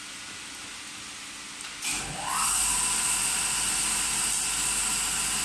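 An electric motor starts about two seconds in, its whine rising quickly, then runs steadily with a high hiss. One short click sounds later on.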